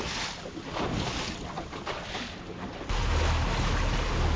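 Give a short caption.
Motorboat running at speed: a steady engine hum with wind rushing over the microphone and water noise.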